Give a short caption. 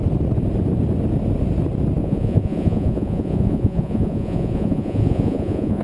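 Kawasaki Ninja 250R motorcycle cruising steadily at highway speed: loud, even wind rush on the microphone with the bike's engine and road noise blended underneath, no gear changes.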